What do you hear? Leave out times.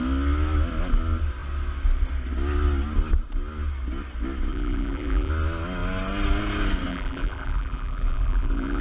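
Beta 300RR two-stroke enduro motorcycle engine under trail riding.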